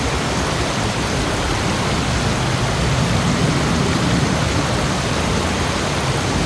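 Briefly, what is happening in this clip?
Shallow river water running over a rocky riffle: a steady, even rush of water.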